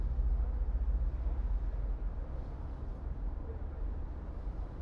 all the mornings of the ... - feb 22 2013 fri
Maribor, Slovenia, 22 February 2013, 07:30